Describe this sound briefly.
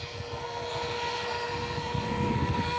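Twin-engine jet airliner's engines whining steadily at low power as it taxis, over a gusty low rumble.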